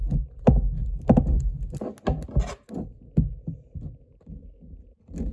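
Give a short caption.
Scissors snipping at a rigid plastic capsule while hands grip and turn it: irregular clicks, taps and handling knocks.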